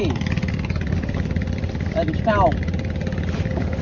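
A small boat engine running steadily at low speed, with short bursts of voices over it near the start and about halfway through.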